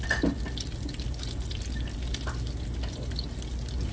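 Peeled sweet potato stems frying in a wok: a soft, steady sizzle over a low hum, with a few light clicks, the sharpest about a third of a second in.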